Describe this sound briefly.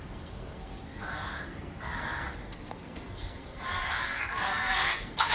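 Hooded crow fledglings begging for food with many short, harsh caws, some in quick pairs.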